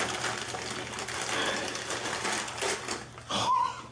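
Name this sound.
packing paper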